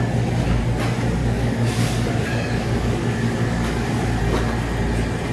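Steady low mechanical hum with an even rush of noise and a faint high whine, the constant machine background of an indoor market, such as refrigeration or ventilation units.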